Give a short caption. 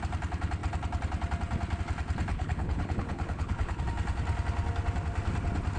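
A fishing boat's engine running under way: a loud, steady drone made of rapid, even pulses.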